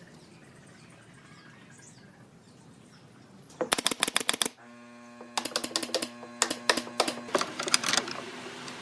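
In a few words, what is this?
clicking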